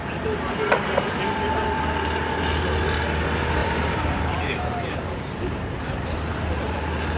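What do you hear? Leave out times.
A steady low rumble of drag-car engines idling in the staging lanes, with a few faint clicks over it.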